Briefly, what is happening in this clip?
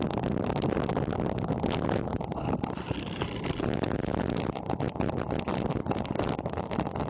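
Wind buffeting a handlebar-mounted camera's microphone and road rumble as a bicycle rides along, with frequent small knocks and rattles.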